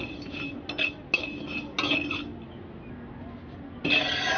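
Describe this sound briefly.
A metal spatula scraping and knocking across a metal pan, stirring dry-roasted whole spices.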